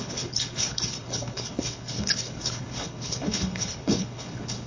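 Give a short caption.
Close-up eating sounds of a candy being chewed: scattered small clicks and crackles, a few louder ones, over a faint steady low hum.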